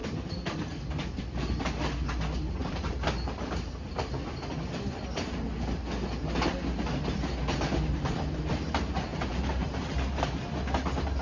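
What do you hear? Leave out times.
Passenger train running along its track, heard from an open carriage doorway.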